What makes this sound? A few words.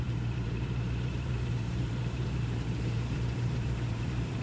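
combine harvester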